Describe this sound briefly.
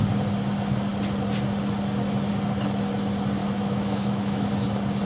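Steady low electrical hum from the cooking setup.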